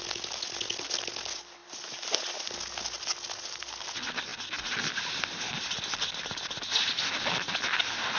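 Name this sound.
tooth polishing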